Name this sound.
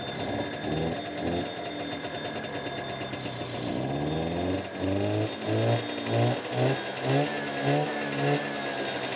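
snowmobile engine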